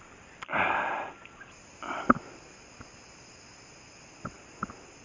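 Handling noises in a small boat: a click and a brief scraping rush about a second in, another short rush just past two seconds, then a few light taps.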